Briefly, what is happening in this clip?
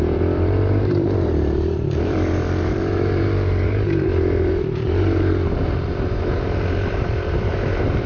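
Pit bike engines accelerating along a road, the engine note climbing and dropping repeatedly as the riders shift up through the gears.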